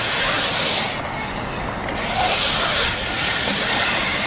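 BMX bike tyres rolling on skatepark concrete, a steady rushing hiss that drops back about a second in and swells again a little past the middle.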